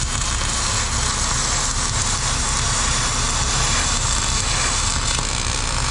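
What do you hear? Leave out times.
Arc welding on aluminium bulwark side plating: the welding arc sizzling steadily, with no break.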